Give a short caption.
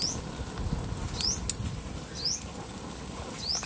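A small twig fire crackling with scattered sharp pops, while a bird gives short rising chirps about half a dozen times in the background.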